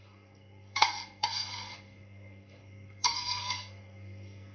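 Steel spoon scraping thick yogurt out of a steel bowl, in three short scrapes and clinks: two about a second in and one just past three seconds. A steady low hum runs underneath.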